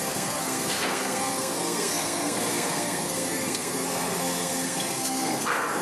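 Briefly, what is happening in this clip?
A few sharp metal clinks of a ring spanner on the bolts of a crusher's blade clamping bars.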